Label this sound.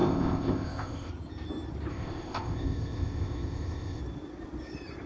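wheel loader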